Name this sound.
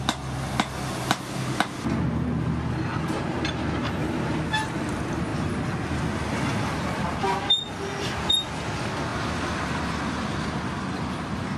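hammer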